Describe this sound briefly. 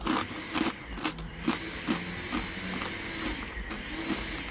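Close-miked chewing of soft marshmallow candy, with wet, sticky mouth sounds.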